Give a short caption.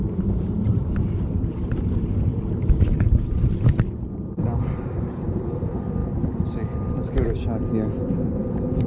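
A steady low rumble with a wavering engine-like drone, typical of a motorboat running on open water, mixed with wind on the microphone and a few light clicks.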